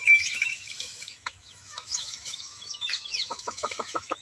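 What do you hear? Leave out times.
Birds chirping and calling in short, scattered notes.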